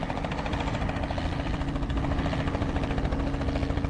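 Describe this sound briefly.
Robinson helicopter's rotor and piston engine running steadily as it comes in on a normal approach and settles into a low hover.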